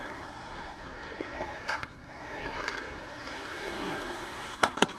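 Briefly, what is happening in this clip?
Skateboard wheels rolling on concrete, a steady rolling noise.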